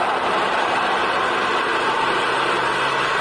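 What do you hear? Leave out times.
Countertop blender motor running as it purees thick squash soup.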